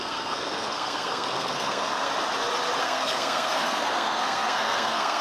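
Steady rushing noise of a vehicle running, with no distinct knocks or changes.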